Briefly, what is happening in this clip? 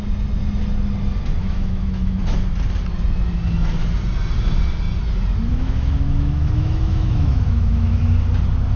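Alexander Dennis Enviro400 City double-decker bus running along, heard from on board: a steady engine hum and road rumble with scattered brief rattles and knocks from the body.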